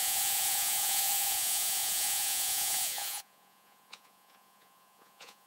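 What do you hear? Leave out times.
Table saw ripping a wooden board.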